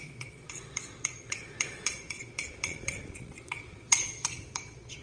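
Metal utensil clinking against a ceramic mug while stirring or scraping a thick soft food, in a quick, uneven run of light taps, about three to four a second, each with a short ring.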